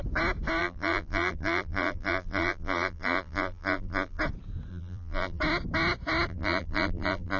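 Duck call blown by a hunter in two fast runs of loud quacks, about four a second, each note dropping in pitch, with a break of about a second midway. Wind rumbles on the microphone underneath.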